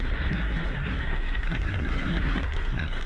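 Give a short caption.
Abarth 500's 1.4-litre turbocharged four-cylinder engine running under load on a gravel stage, heard through a microphone hung outside under the door mirror: loud and steady, with heavy wind rush and the noise of the tyres on loose gravel over the engine note.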